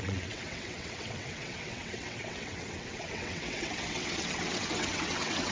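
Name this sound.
pond fountain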